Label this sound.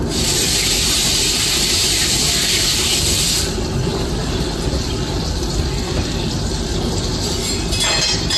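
water tap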